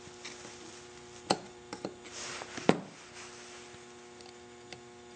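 A few short metal clicks of a small hand tool against the carburetor as the float pin is pushed out of its pivot, over a steady faint electrical hum.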